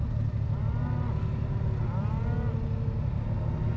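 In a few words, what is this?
cattle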